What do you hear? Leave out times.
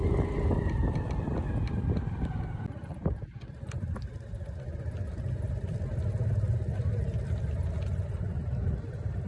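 Motorcycle running on the move.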